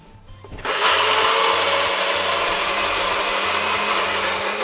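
Compact personal blender switching on about a second in and then running steadily, blitzing cooked yellow split peas with stock and oil into hummus.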